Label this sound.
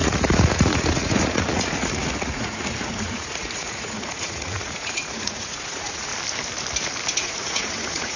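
rain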